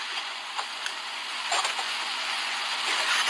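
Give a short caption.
Recorded 911 phone call with no one talking: steady line hiss broken by sharp clicks and scuffing, handling noise as the caller looks for her licence plate.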